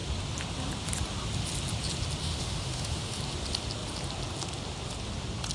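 Chihuahua chewing a bean, with many small irregular crunching and smacking clicks, over a low steady rumble.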